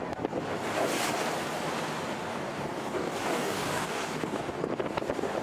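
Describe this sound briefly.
Wind buffeting the microphone over the wash of choppy harbour water.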